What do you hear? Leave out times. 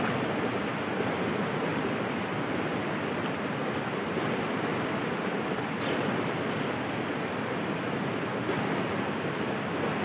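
Shallow stream water running steadily over and beside a concrete crossing.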